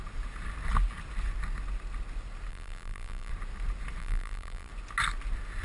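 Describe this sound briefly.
Mountain bike descending a dirt trail fast: wind buffeting the camera microphone over the steady noise of tyres and the rattling bike.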